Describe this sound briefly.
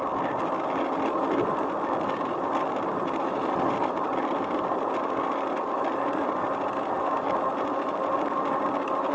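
Bicycle ridden along a paved road: steady rolling tyre and wind noise with a faint steady hum.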